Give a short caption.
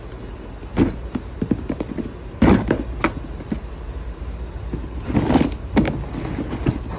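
Hard plastic storage tub of a LEGO Education SPIKE Essential set being handled and turned over: scattered plastic clicks and knocks in three clusters.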